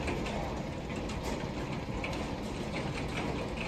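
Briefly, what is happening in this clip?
Hailstones pelting down in a heavy hailstorm: a dense, steady clatter of countless small impacts, with sharper clicks standing out now and then.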